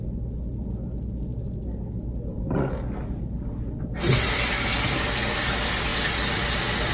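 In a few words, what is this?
water tap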